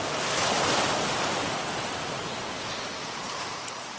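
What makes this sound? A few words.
noise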